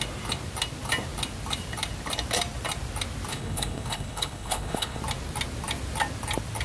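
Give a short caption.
Antique Veglia mechanical alarm clock ticking faintly and steadily at a quick, even beat.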